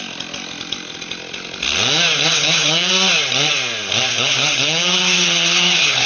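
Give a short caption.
Stihl MS 661 two-stroke chainsaw cutting through a log.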